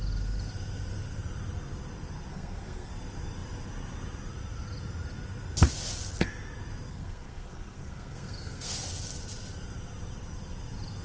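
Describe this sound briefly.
Two quick whooshes of a pole swung through the air.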